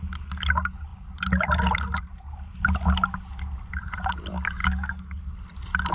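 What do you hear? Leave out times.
Water sloshing and splashing right at the microphone as a freediver tows a limp diver on his back through the water, over a steady low rumble of water and wind on the microphone.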